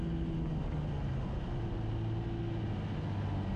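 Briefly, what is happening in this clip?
A 1971 Evinrude Sportster 25 hp two-stroke outboard running hard at a steady high note.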